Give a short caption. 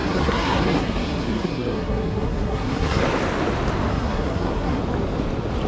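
Small waves washing in the surf, with wind buffeting the microphone.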